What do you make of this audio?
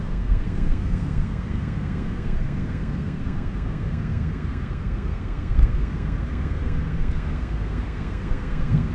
Soundscapes > Nature
STeDe tree birds 11.19am
Recorded with zoom H1 essential
TreeAndBirds, FieldRecording